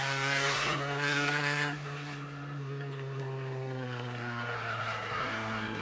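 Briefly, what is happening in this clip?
Race car engine heard from inside the car while lapping a short oval.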